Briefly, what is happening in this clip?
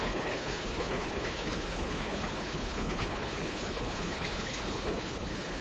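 Freight cars rolling past close by.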